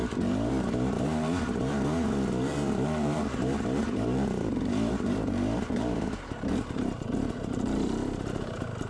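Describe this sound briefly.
Dirt bike engine running under load, its pitch climbing and falling over and over as the throttle is opened and closed.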